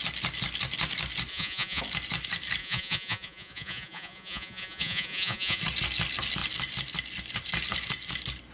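Plastic debubbling stick worked rapidly in a glass canning jar of beans in liquid, tapping and clicking against the glass many times a second to free trapped air bubbles; it stops near the end with a couple of last taps.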